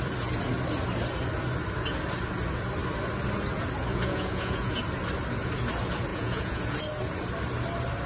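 Food sizzling on a flat-top griddle under a steady low hum, with a few sharp clicks of metal spatulas against the griddle.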